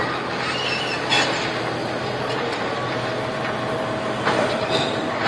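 Liebherr tracked demolition excavator running, its grab tearing and crushing steel beams and corrugated sheet metal, with metal screeching and scraping. Loud crashes of metal come about a second in and twice near the end.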